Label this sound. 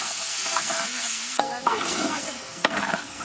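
frying pan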